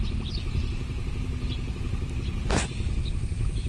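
Wind rumbling unevenly on the microphone, with a few faint high chirps and one sharp click about two and a half seconds in.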